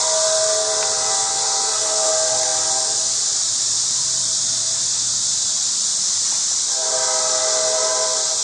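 A steady, multi-toned horn-like blast sounds twice, a long one of about three seconds and a shorter one near the end, over a constant high-pitched hiss.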